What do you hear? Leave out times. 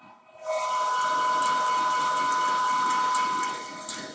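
Metal lathe taking a dry cut, without coolant, on a turned metal bushing.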